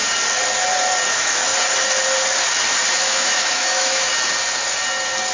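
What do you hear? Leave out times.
Lionel O gauge Polar Express toy steam locomotive running on its track close by.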